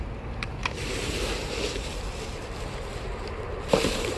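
A baby buggy loaded with rubbish bags being pushed along a tarmac path: a steady rumble of its wheels and rattling frame, with a couple of small clicks early and a knock about four seconds in.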